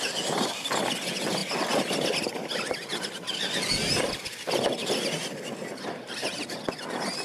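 Two electric RC monster trucks racing on a dirt track: a high-pitched motor and gear whine that rises and falls with the throttle, over tyres scrabbling on dirt, with short knocks as they land off the jumps.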